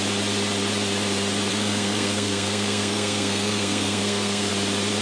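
Steady radio static: an even hiss with a low, constant hum underneath.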